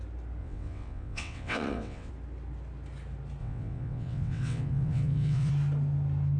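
Two sharp clicks about one and a half seconds in, the second the louder, as silk flower stems and wire cutters are handled, then a soft rustle of silk leaves being worked into the arrangement over a low steady hum.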